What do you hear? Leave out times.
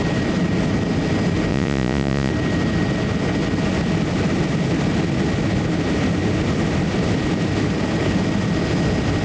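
Steady drone of a low-flying survey aircraft's engine and airframe, heard from inside the cabin, with a thin steady high whine over it.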